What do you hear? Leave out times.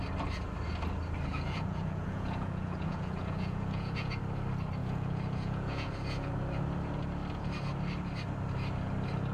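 Off-road side-by-side's engine running steadily as it drives along a rutted dirt trail, with frequent small knocks and rattles from the bumps.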